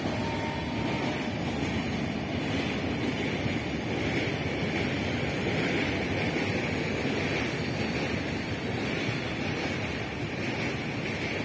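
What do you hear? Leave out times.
Long passenger train of red coaches running past on the track: a steady rumble with wheels clattering on the rails, mixed with wind noise on the microphone.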